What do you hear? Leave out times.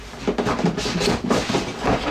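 Packaging and parts being handled.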